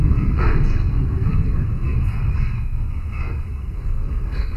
Leliūnų sen., Lithuania, metallic fence
contact microphones placed on metallic fence